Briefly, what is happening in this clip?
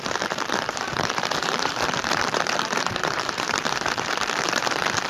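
Steady rain falling, a dense close hiss of raindrop ticks.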